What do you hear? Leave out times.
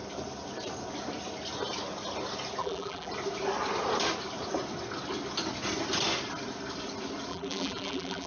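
Kitchen tap running into a sink full of dishes.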